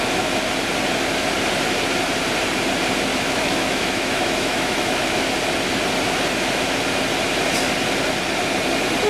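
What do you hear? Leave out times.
Steady drone inside a 2011 Orion VII diesel-electric hybrid transit bus standing at a stop, with its drivetrain and ventilation running.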